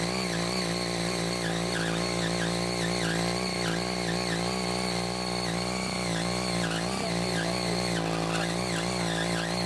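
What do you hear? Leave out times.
Small engine of a CY80 walk-behind rotary cultivator running under load as its tines dig into hard red laterite soil.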